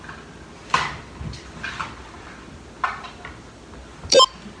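A workout interval timer beeps once, loud and short, near the end, marking the end of a 30-second exercise interval; before it there are only a few faint soft sounds about once a second.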